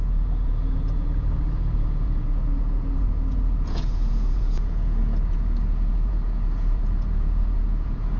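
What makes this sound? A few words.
truck engine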